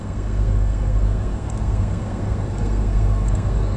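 Steady low electrical hum and hiss of the recording's background noise, with a few faint clicks.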